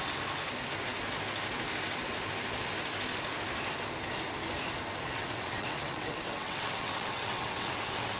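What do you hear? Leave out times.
Steady, dense noise of factory machinery running continuously in a crankshaft production shop, with a faint steady hum.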